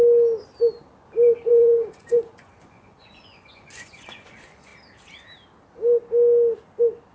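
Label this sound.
dove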